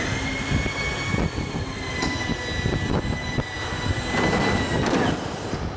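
Piper Arrow PA28R-201 landing gear extending: the electric hydraulic pump whines, rising briefly as it spins up, then holding a steady pitch for about five and a half seconds before cutting off. Clunks and knocks sound as the gear legs swing down.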